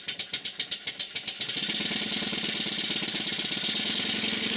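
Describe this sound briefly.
Model steam beam engine running, its exhaust and moving parts making rapid, even beats. The connecting-rod fork has just been shimmed to stop its side-to-side click on the beam.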